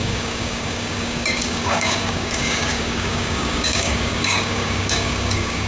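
Metal spoon stirring chicken pieces in spice stock inside an aluminium pressure cooker, clinking and scraping against the pot's side several times from about one and a half seconds in, over a steady low hiss.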